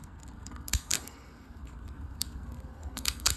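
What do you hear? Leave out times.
Plastic 3D-printed support material snapping and crackling as it is broken away from a black print: irregular clusters of sharp cracks with pauses between, over a steady low hum.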